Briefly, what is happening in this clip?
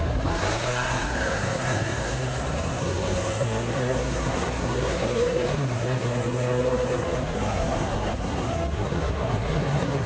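Motorcycle engine pulling through the gears: its pitch climbs steadily, drops back at each shift and climbs again.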